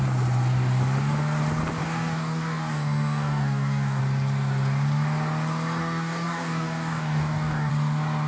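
Small trials car's engine held at high revs, rising and falling in pitch several times as the stuck car spins its rear wheels on the rocky climb.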